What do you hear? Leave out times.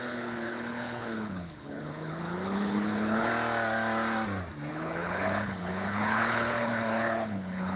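Jeep engine revving hard as it pulls through mud. The revs dip and climb again several times as the throttle is worked, and it is loudest as the Jeep passes close by.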